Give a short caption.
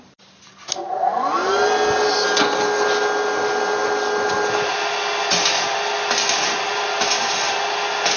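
Metalworking noises, with clicks, knocks and scraping of sheet metal.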